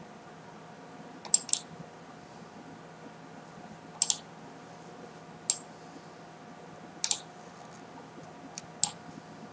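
Computer mouse clicks, single and double, spaced a second or two apart, over a faint steady hum.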